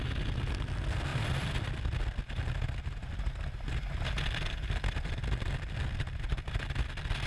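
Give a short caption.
Wind blasting across a helmet camera's microphone with a deep, heavy rumble.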